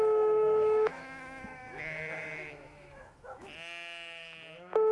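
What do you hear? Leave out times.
A flock of sheep bleating, many calls overlapping and wavering in pitch.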